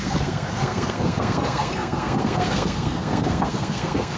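Wind buffeting the microphone in uneven gusts over the rush of water along the hull of a moving ferry.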